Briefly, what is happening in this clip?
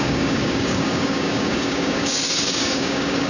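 Mori Seiki SL-3H CNC slant-bed lathe humming steadily under power.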